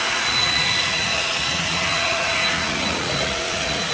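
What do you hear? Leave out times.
Stick vacuum running on a hardwood floor, its motor giving a steady whine.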